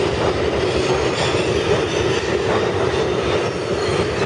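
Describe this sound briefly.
New York City Subway 5 train pulling out of the station and running away down the tunnel, its wheels running on the rails with a steady rumble.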